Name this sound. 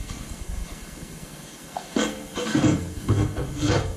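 exhaust header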